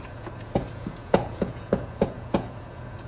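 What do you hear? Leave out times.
Wooden spatula stirring and mashing cooked chicken and chana dal in an aluminium pressure cooker, giving about a dozen irregular knocks against the pot with soft scraping between them. A steady low hum runs underneath.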